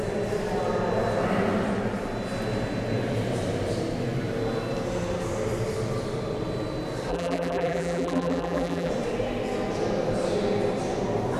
Estr. do Convento, Tomar, Portugal - Convento de Cristo main hall
Convento de Crsito in Tomar, main hall chrch, people talking, ressonating in the space. Recorded with a pair of Primo 172 capsules in AB stereo configuration onto a SD mixpre6.